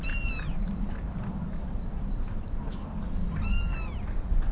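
A young kitten mewing twice, high-pitched cries that rise and fall in pitch, one near the start and one about three and a half seconds in, over a low steady rumble.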